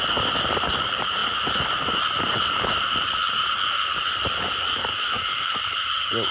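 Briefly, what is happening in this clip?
Dense chorus of many frogs calling at once, a steady unbroken din. It is the breeding chorus that follows the first rains of the season. Scattered short noises sound underneath it.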